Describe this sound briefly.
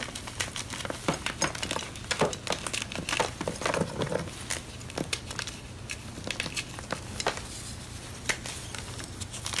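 Blocks of gym chalk crushed and crumbled by hand, with dense, irregular crunching and crackling as pieces snap and powder off.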